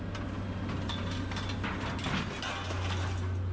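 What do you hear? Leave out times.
A steady engine hum from running machinery under irregular clanks, knocks and clatter of scrap metal being handled.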